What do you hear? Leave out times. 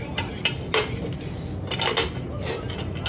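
Wooden beads clacking on the wire bead maze of a wooden activity cube as a baby monkey pushes them about.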